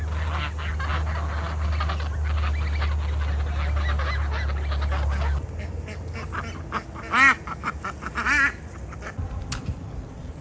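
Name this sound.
poultry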